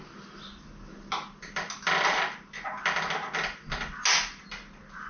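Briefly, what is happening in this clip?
Irregular clicks, knocks and clatter of hand tools and bicycle parts being handled while a bike is taken apart.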